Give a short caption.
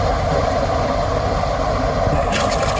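Hooked rohu splashing and thrashing at the pond's surface as it is drawn in on a pole rod.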